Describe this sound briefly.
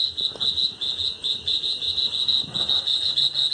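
Dense night chorus of calling animals: a loud, unbroken high trill that pulses rapidly, with a few faint knocks.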